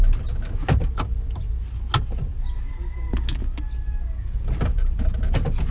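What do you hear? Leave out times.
Plastic dashboard trim of a Toyota Corolla EE90 being pulled and handled by hand: scattered clicks and knocks.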